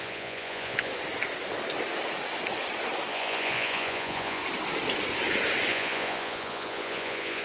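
Small wind-driven waves washing onto a sandy river shore with a steady rush of wind, the wash swelling twice, about three and a half and five and a half seconds in.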